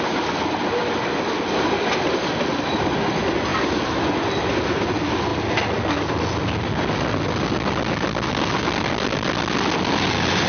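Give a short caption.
CSX diesel freight locomotive sounding its multi-tone air horn in four blasts, long, long, short, long, the standard grade-crossing signal.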